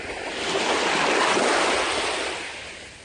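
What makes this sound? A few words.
waves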